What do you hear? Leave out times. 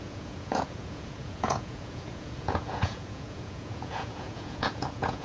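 Cardboard jigsaw puzzle pieces clicking and tapping as they are handled, set down and pressed together on a puzzle board.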